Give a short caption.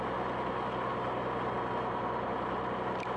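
Fishing boat's inboard marine diesel engine running steadily under way, a constant even drone.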